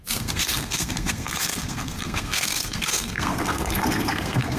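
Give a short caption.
Cats chewing and gnawing on food.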